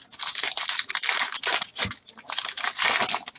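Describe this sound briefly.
Plastic shrink wrap being torn and crumpled off a sealed trading-card box, with the cardboard box being handled.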